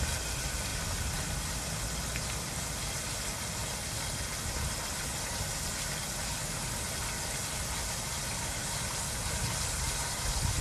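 Fish frying in a covered pan over a portable gas burner: a steady sizzling hiss. Near the end it grows louder and crackles.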